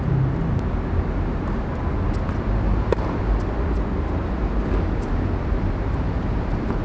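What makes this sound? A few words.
tennis ball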